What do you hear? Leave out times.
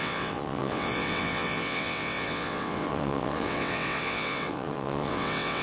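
Turning gouge cutting into a spinning wooden blank on a lathe.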